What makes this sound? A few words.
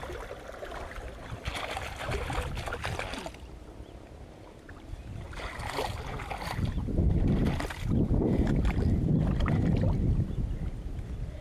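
water sloshing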